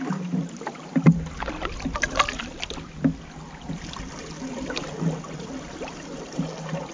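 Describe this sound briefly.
Canoe being paddled through still water: paddle strokes swishing and dripping, with occasional light knocks against the canoe.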